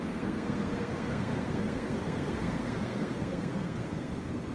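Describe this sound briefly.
Korail Class 361000 electric multiple unit pulling away, its traction motors giving a whine that rises in pitch as it gathers speed, over the rumble of the wheels on the rails.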